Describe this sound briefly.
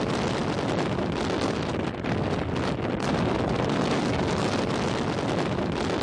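Blizzard wind blowing hard across the microphone: a loud, steady rush of noise with small surges.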